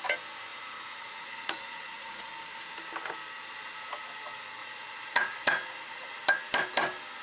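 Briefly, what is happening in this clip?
Hammer striking a steel punch to drive a stuck key out of the keyway on a Tecumseh HS40 engine's crankshaft. The metal-on-metal taps come in short groups of two or three.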